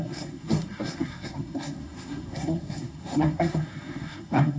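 Steel Acme-threaded vice screw being turned by hand into a freshly cut Acme nut during a trial fit: metal threads scraping and rubbing in short, uneven strokes.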